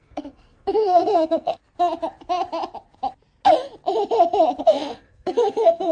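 A baby or young child laughing and babbling in short, high-pitched bursts separated by brief pauses.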